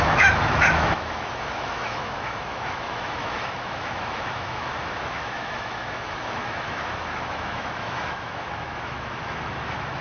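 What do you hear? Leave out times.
Dogs barking now and then over a steady outdoor background noise with a low hum.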